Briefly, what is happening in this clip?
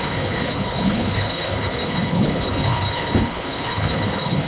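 Lubluelu cordless stick vacuum running, a steady rushing hum with a thin high whine.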